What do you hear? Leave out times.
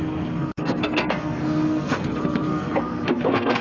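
New Holland Kobelco E80B midi excavator digging: its diesel engine runs steadily, its hum swelling and easing as the arm works, while the steel bucket scrapes through stony soil with repeated knocks and clatter of stones.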